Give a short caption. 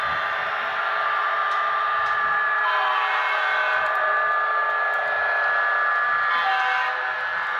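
HO-scale model train, a Kato F40PH locomotive pulling passenger coaches, running along the track: the small electric motor gives a steady high whine over the rolling hiss of the wheels on the rails.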